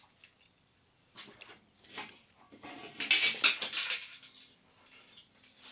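Rustling and scraping as a person sits down in a patio chair and pulls up to a table, loudest as he settles in about halfway through.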